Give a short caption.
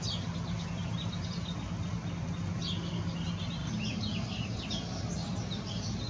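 A steady low mechanical hum.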